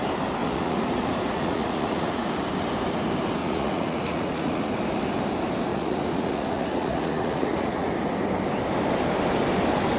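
Steady rush of a muddy river's water flowing fast past a low bridge set at the level of the riverbed.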